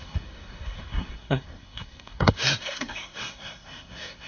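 A front door being pushed against a person slumped on the floor behind it: scattered knocks and rubbing, with one heavier thump about two and a half seconds in, followed by brief rustling.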